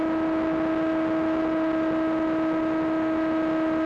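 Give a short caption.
Electric motor and propeller of a Hobbyking AXN Floater Jet model plane in flight, heard from on board as a steady high whine.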